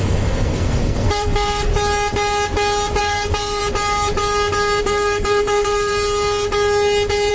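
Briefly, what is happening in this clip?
Low road and wind rumble from a moving vehicle.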